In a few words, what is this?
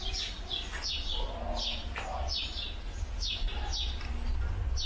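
bird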